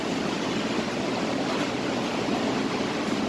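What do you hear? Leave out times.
Steady, even noise of a commercial kitchen exhaust hood's ventilation fan running.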